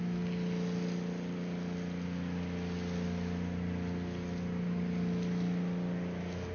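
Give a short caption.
Self-serve car wash's high-pressure spray gun working: a steady, loud pump hum under the hiss of the spray.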